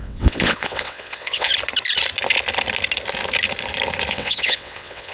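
Hands handling a studio microphone in its spider shock mount: a few sharp clicks, scattered rustling and knocking, and a couple of short high squeaks from the elastic suspension being worked.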